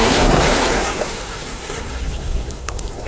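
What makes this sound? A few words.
water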